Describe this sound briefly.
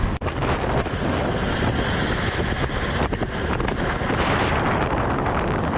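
Wind rushing over the microphone of a moving four-wheel drive, over the steady drone of the Toyota LandCruiser's engine and its tyres on sand as it tows a caravan along the beach.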